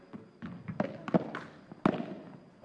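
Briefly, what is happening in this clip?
Padel ball being hit back and forth.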